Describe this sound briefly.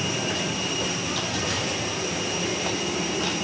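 Steady rumble and thin high whine of a parked airliner's machinery heard at the boarding door, with no breaks.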